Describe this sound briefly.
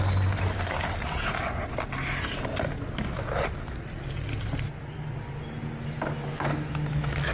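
Aluminium foil crinkling and rustling in short, irregular bursts as a foil package around a roasted lamb neck is pulled open by hand, over a low steady hum.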